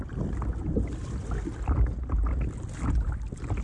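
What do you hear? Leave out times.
Wind buffeting a microphone mounted on the bow of a sit-on-top kayak, with a constant low rumble. Sea water sloshes and splashes irregularly against the plastic hull as the kayak rides the waves.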